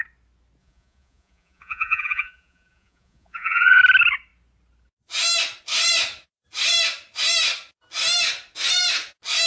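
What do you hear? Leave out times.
Animal calls in three runs.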